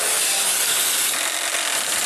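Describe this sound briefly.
Handheld power driver rattling rapidly as it runs bolts into a motorcycle's rear frame and fender, over a loud steady hiss.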